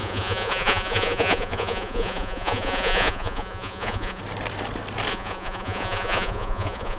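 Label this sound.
baking paper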